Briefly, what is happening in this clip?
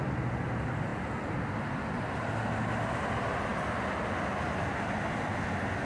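Steady road traffic noise from passing cars.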